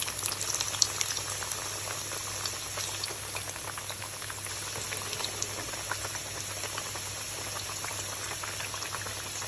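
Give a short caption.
Gujiyas deep-frying in hot oil.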